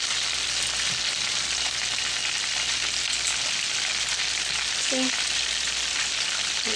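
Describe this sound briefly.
Chicken pieces deep-frying in hot oil in a cast iron skillet: a steady crackling sizzle.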